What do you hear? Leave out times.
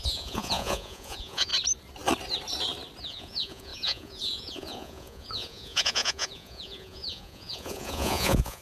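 Great tit nestlings begging.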